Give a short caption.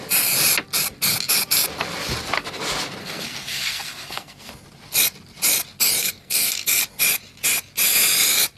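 Aerosol can of matte sealer (clear acrylic varnish) sprayed in many short hissing bursts.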